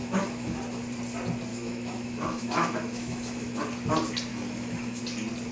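Great Dane panting hard after running, soft breathy puffs over a steady low hum in the room.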